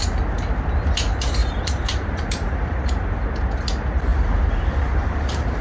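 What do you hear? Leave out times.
Shock-corded poles of a collapsible camp chair clicking and rattling as they are unfolded and slotted into the frame's hub.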